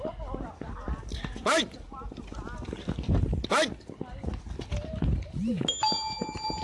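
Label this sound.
footsteps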